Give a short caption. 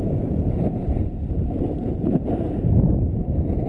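Wind buffeting an action camera's microphone while riding downhill on snow.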